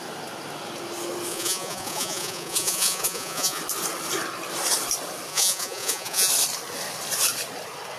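Short, irregular rustles, about a dozen over several seconds, from macaques shifting among leafy tree branches.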